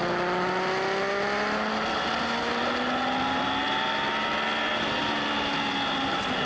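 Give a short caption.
Yamaha Fazer 1000's inline-four engine running hard on track, its pitch climbing and falling in long sweeps several times as the rider accelerates and rolls off for corners, over a steady rush of wind.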